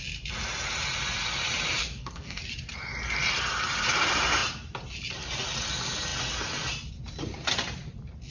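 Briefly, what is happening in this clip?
Aerosol carburetor cleaner spraying onto a snowmobile carburetor body in a series of hissing bursts.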